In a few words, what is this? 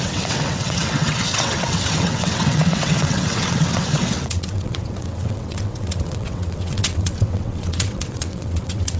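campfire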